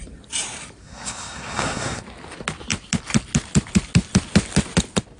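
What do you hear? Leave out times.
A small hatchet hammering a stake for a tarp guy line into the ground.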